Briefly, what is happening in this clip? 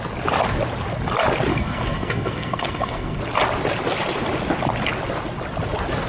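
Small waves lapping and slapping against something solid, a hull or pilings.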